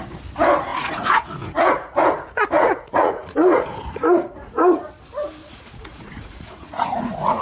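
Dogs barking repeatedly, about two barks a second for several seconds, then easing off, with a few more barks near the end.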